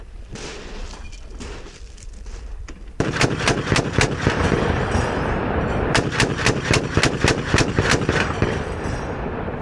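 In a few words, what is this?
machine gun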